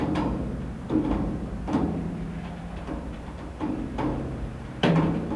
Soundscapes > Nature
Rain. Drip on window. Street
Drip, Rain, Street